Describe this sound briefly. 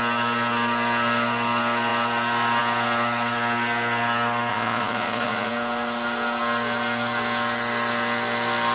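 Zen Toolworks desktop CNC router carving a wooden coaster: the spindle motor runs with a steady whine as the bit cuts, while other motor tones glide up and down in pitch now and then as the axes move. The machine is on its final deep pass around the outer circle.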